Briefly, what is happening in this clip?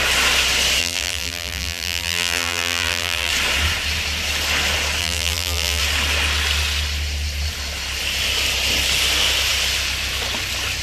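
Sea waves washing onto a beach.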